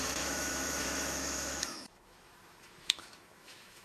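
Wood lathe running with a steady hum while a gouge cuts inside a turned wooden box. The sound cuts off abruptly about two seconds in, leaving low room tone with a single sharp click about a second later.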